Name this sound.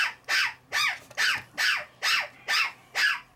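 puppy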